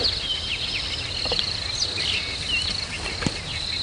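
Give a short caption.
Insects chirping in a steady, evenly pulsing high drone, with many short high bird chirps scattered through it over a low rumble.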